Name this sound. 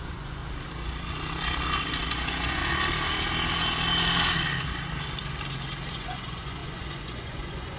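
ATV engine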